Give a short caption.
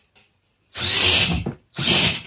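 Irregular clanks, knocks and scraping from a metal mesh fishing cart and tools being handled and shifted about on a workbench, in uneven clusters with short pauses between them.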